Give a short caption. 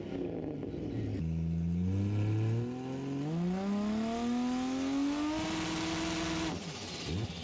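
Car engines revved hard one after another through their exhausts: a Chevrolet Camaro and a Ford Mustang blipping the throttle in quick repeated revs.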